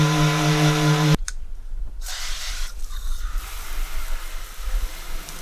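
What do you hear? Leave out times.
Small electric random-orbit palm sander starting up, its motor spinning up to speed and running steadily as it sands gelcoat.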